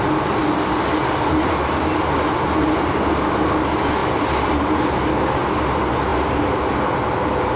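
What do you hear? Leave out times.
MTR M-Train metro car running through a tunnel, heard from inside the car.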